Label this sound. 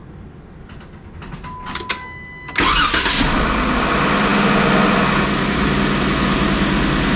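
car engine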